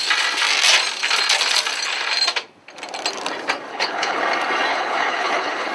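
A boat's anchor chain and gear rattling and clinking as the anchor is reset, over a steady rushing noise. The sound drops out briefly about two and a half seconds in.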